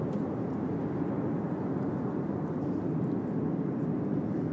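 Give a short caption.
Steady airliner cabin noise: the even, unbroken rush of the engines and airflow heard from inside the passenger cabin.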